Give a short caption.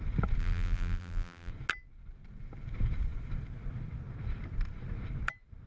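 Mountain bike riding fast down a dirt trail, heard from a camera on the bike: wind on the microphone and steady tyre rumble, with frequent clicks and rattles from the bike.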